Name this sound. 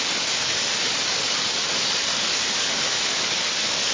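waterfall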